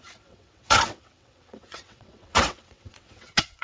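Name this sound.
digging tool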